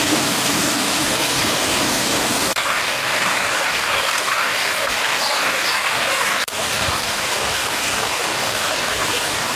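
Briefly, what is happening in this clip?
Shallow stream running over rocks, a steady rush of water.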